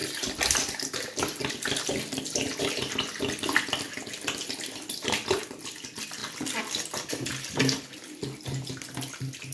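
Sauerkraut brine pouring from a plastic bottle into a large pot over slabs of bacon, splashing unevenly onto the meat and into the rising liquid.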